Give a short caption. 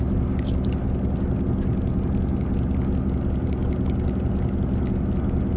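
Party fishing boat's engine running steadily, a low hum made of several even tones, with a few faint clicks on top.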